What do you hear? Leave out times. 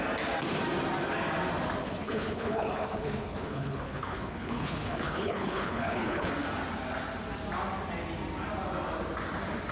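Table tennis ball clicking off the paddles and the table through rallies.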